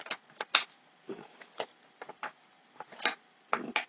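Irregular small clicks and taps of hard pieces of a collectible figure and its stand being handled and pushed together by hand, failing to snap into place.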